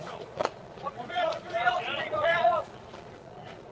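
Baseball players shouting drawn-out chatter calls between pitches, several loud yells in a row from about a second in. A single sharp knock comes just before them.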